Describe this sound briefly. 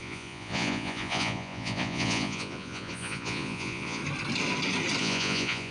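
Heavy diesel engines working.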